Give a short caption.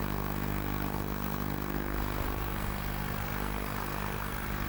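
Big diesel engine of a Caterpillar off-highway dump truck running close by.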